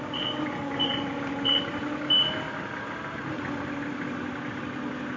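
Nissan forklift's engine running steadily while its warning beeper sounds five short high beeps, about one and a half a second, stopping about two and a half seconds in.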